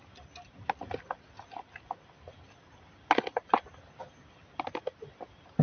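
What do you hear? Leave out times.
Scattered small clicks, taps and rustles of someone eating with a spoon from a plastic bag of food, clustered in a few short runs. Behind them runs a steady high insect drone.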